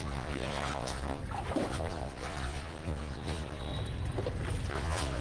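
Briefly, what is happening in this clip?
Shallow pool water sloshing and trickling as Rottweiler puppies wade through it.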